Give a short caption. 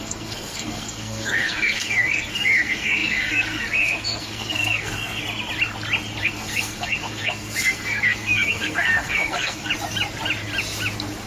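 Many birds chirping and calling busily and continuously, with rapid runs of short chirps, over a low steady hum.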